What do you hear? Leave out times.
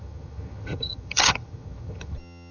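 Camera sounds.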